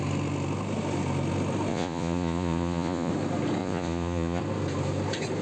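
An engine running steadily at an even, unchanging pitch, with two light clicks about one and a half and five seconds in.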